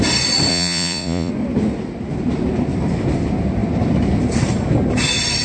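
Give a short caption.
Chennai suburban electric train running along the track with a steady rumble.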